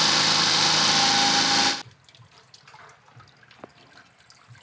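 Flush water gushing steadily out of the open thermostat housing of a Suzuki Alto engine, water from the block carrying out rust. It cuts off suddenly about two seconds in, leaving only faint scattered drips.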